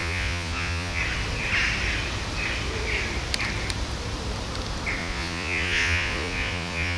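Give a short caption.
Cat eating wet food from a plastic tub.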